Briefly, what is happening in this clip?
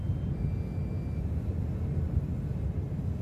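Wind buffeting the microphone in a low, uneven rumble.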